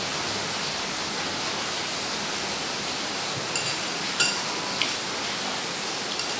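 Chopsticks and a spoon clinking against porcelain soup bowls, four or five light clinks with a short ring in the second half, one louder than the rest. Under them runs a steady hiss.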